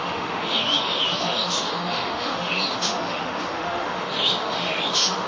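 Small birds chirping in two quick clusters of high calls, about a second in and again near the end, over a steady background hum.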